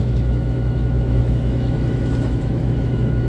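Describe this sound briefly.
Mercedes-Benz Conecto city bus's OM 457 hLA inline-six diesel and Voith DIWA automatic gearbox, heard from inside the cabin while driving.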